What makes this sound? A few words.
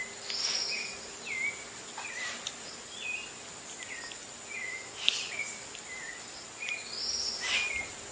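animal calls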